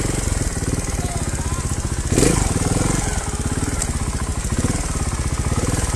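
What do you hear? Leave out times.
Trials motorcycle engine running low and steady.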